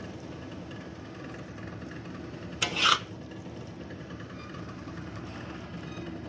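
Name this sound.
ladle scraping wok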